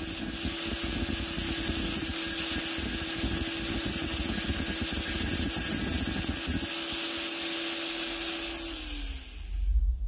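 Abrasive cut-off wheel running with a steady whine while it grinds through the threaded end of a steel fishing-reel shaft, throwing sparks. The grinding stops about six and a half seconds in, and near the end the motor winds down, its pitch falling.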